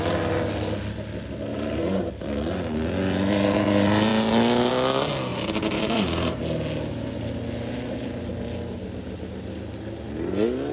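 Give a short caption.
Tubular VW off-road race buggies running hard, their air-cooled flat-four engines revving up and down again and again. The pitch climbs as they accelerate and falls as they back off.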